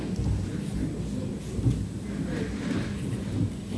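Low, rumbling room noise of people moving about a conference stage between speakers, with a faint steady electrical hum underneath.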